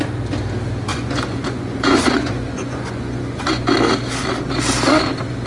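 Scraping and rubbing handling noise from the clock radio's controls being worked, in several short bouts over a steady low hum.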